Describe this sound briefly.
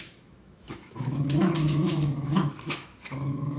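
Cardigan Welsh Corgis growling in play while tugging a toy in tug-of-war.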